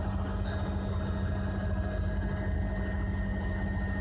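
Light aircraft's engine and rotor or propeller droning steadily, heard from inside the cockpit: one unbroken low hum with a fast throb beneath it.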